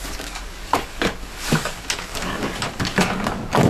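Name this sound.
suitcase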